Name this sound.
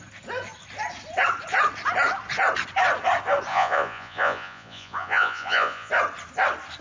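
dog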